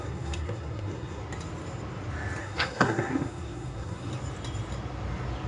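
Wire whisk clinking and scraping against the sides of a stainless steel saucepan as it stirs a thin milk mixture, with one louder metal knock about two and a half seconds in.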